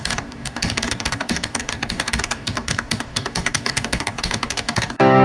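Rapid, irregular computer-keyboard typing clicks. Near the end they stop and a sustained electric piano chord comes in.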